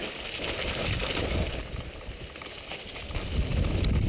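Mountain bike rolling fast down a leaf-covered dirt trail: tyre noise and rattle over rough ground, with a low wind rumble on the microphone swelling near the end.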